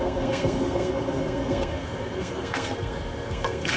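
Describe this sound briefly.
Steady hum of a kitchen fan running over a pot of simmering water.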